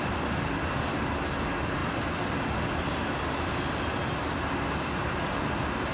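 Night insects, crickets, trilling steadily in one continuous high note over a soft even hiss, with fainter, higher pulses recurring about once a second.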